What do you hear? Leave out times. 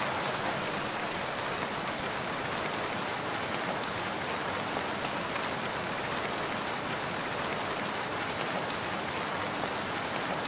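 Rain falling steadily on a wet tiled porch floor, an even hiss of many drops splashing on the tiles.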